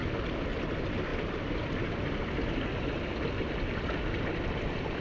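Steady, even rush of running water in a stream-fed concrete fish pond.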